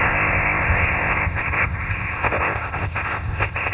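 Single-sideband receiver audio from a shortwave transceiver: a steady hiss of band noise cut off sharply above about 3 kHz, with weak, broken fragments of a distant station's signal coming through the noise in the second half.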